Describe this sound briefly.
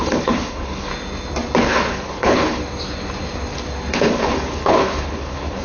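Metal ladle clinking and scraping against an aluminium cooking pot while pork is stirred in the simmering broth.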